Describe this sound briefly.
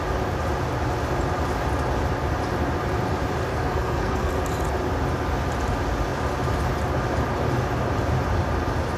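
Steady drone of a semi truck's diesel engine and tyre noise, heard from inside the cab while driving on the highway.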